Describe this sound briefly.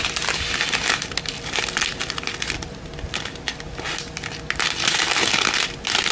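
Small clear plastic bags of diamond painting drills crinkling on and off as they are handled and shown one after another.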